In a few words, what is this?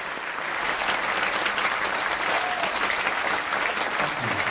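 applause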